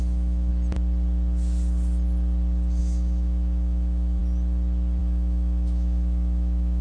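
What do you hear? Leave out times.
Steady electrical mains hum with a stack of even overtones, picked up by the recording chain.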